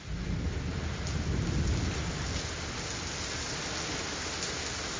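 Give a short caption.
Heavy rain pouring steadily during a severe thunderstorm.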